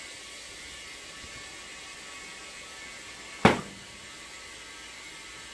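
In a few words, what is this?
tire bead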